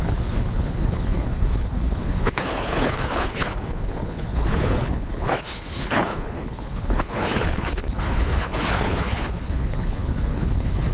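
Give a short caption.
Wind buffeting a camera's microphone during a descent under an open parachute canopy: loud rushing wind noise that swells and eases in irregular gusts.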